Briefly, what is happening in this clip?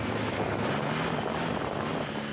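Turbocharged Rotax V-twin engine of a Can-Am Maverick 1000R Turbo X ds side-by-side running under way, its pitch rising and falling again and again with the throttle. A steady noisy rush of driving runs beneath it.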